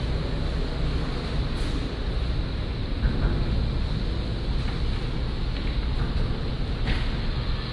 Kaohsiung International Airport, Taiwan - Outside the airport
Outside the airport, Standing beneath the Viaduct, Traffic Sound
Kaohsiung International Airport (KHH), 國內航站(往南搭車處)